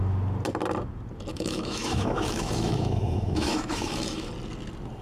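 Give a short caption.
Hot Wheels '76 Greenwood Corvette die-cast toy car skidding and rolling on its small wheels across a hard tabletop as it is pushed into a drift, a rough scraping rumble.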